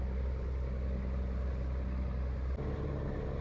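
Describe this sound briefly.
Fishing boat's engine running steadily under way, a loud low drone over a haze of wind and water noise.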